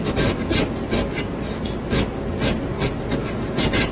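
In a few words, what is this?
scratching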